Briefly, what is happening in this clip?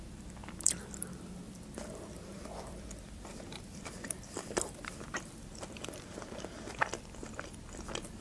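Close-miked chewing of a cucumber-wrapped sushi roll: many small wet mouth clicks and soft crunches.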